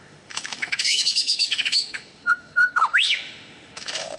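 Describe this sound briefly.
Birds chirping and calling in quick series of short notes, some sweeping in pitch.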